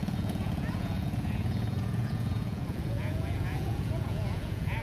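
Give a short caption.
Busy street-market ambience: motorbike engines running past on the road under steady background chatter of voices.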